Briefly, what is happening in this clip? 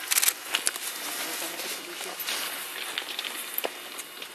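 A person talking in stretches, with pauses between, and a few sharp clicks in the quieter middle stretch.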